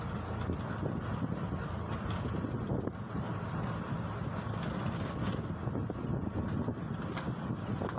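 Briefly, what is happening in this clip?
TVS King Deluxe three-wheeler's engine running steadily while under way, heard from inside the cab along with road noise.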